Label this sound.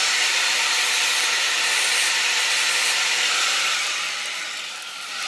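welding arc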